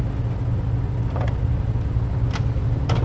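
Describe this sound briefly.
Steady low hum with a few light, separate clicks and taps, the sound of small parts being handled at a workbench.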